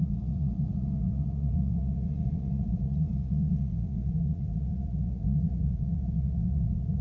Montluel, old cemetery
microphones in a watering can.
PCM-M10, SP-TFB-2, random position.